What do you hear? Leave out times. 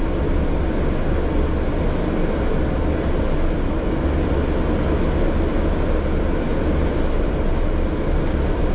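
Double-decker bus running, heard from the upper deck: a steady low rumble of engine and road noise.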